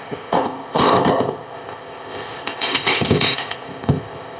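Steel tubes of a wheelbarrow frame knocking and clinking against each other and the table as the supports and wheel brace are fitted together. There are two sharp knocks about half a second and a second in, then a quick run of lighter clinks around three seconds in.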